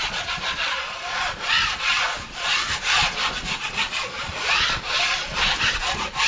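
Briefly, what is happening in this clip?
A 6-inch steel drywall knife scraping over hardened Durabond setting compound on taped drywall seams, in a long run of uneven strokes. It is knocking the ridges and tool marks off the bed coat so the first coat goes on smooth.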